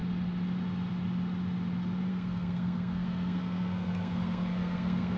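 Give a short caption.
John Deere 8245R tractor's six-cylinder diesel engine running steadily under load while pulling a Case IH chisel plow.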